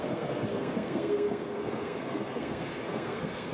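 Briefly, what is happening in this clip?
Passenger trains moving slowly along a platform: a Northern Sprinter diesel unit pulls out and an Avanti West Coast train rolls in. The wheels squeal in a steady high tone through most of it and click over rail joints.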